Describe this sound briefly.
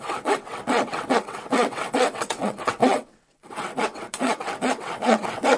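Hand saw cutting through plywood: quick, even back-and-forth rasping strokes in several runs, broken by short pauses.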